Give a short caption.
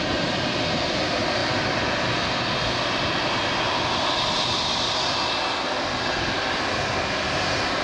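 Airbus A220-300's twin Pratt & Whitney PW1500G geared turbofans running at taxi power as the airliner rolls off the runway onto the exit taxiway and past.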